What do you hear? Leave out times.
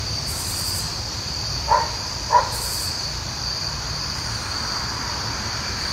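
Crickets chirring in a continuous high trill.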